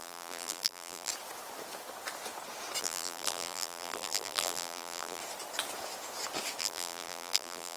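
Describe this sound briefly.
Footsteps and handling rustle of one person walking.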